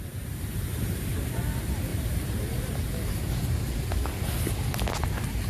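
Low, steady wind rumble on a cell phone's microphone as it is carried outdoors, with faint distant voices and a few sharp clicks about four and a half seconds in.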